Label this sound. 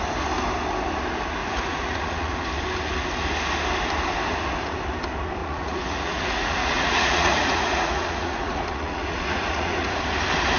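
waves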